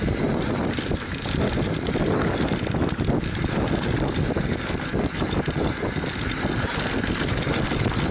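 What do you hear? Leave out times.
Wind buffeting the microphone over the rumble of a YT Capra enduro mountain bike's tyres on a dry dirt trail, with frequent irregular knocks and rattles as the bike hits bumps at speed.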